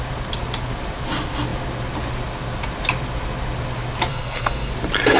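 iMac G5 ejecting a DVD from its slot-loading drive after the keyboard's eject key is pressed: a quiet, low steady hum with a few faint, scattered clicks.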